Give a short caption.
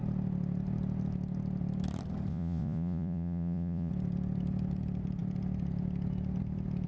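Motorcycle engine running at steady cruising revs.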